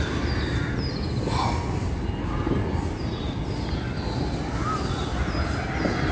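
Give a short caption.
Crows cawing and small birds chirping again and again, over a steady low rumble.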